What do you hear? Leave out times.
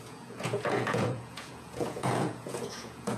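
Handling knocks and clatter as a small submersible pump and its cord are bumped and set down on a wooden tabletop.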